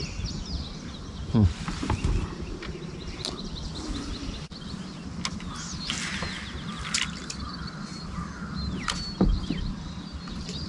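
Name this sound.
birds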